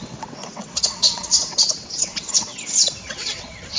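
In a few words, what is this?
monkey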